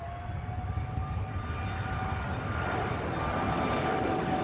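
Jet airliner engines on a low approach, a Tupolev Tu-154's rear-mounted turbofans among them, grow steadily louder as the aircraft close on the runway: a low rumble with a steady turbine whine over it.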